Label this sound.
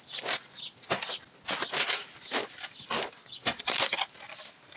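hoe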